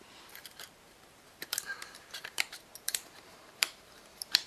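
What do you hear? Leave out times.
Scissors snipping, with many short, irregular sharp clicks from the floppy drive's small metal and plastic parts being handled.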